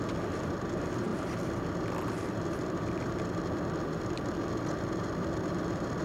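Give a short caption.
Steady street noise from cars running slowly through standing floodwater, a constant wash of engine and water sound with a faint steady hum.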